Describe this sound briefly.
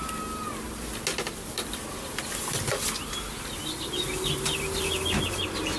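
Honeybees buzzing around a hive as a plastic bucket feeder is lifted off the wooden inner cover, with a few sharp knocks and clicks from the handling.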